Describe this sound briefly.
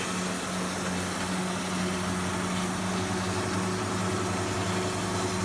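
Wood-Mizer LT40 band sawmill running, a steady low engine hum under the hiss of the band blade cutting along a squared log.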